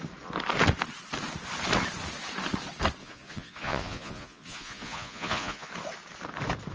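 Rustling, scraping and irregular thumps of a folded PVC inflatable boat being handled and stuffed into its carry bag, with the loudest thump about half a second in.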